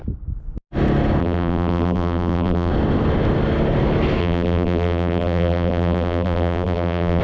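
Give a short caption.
ATV engine running steadily under way, with wind buffeting the microphone.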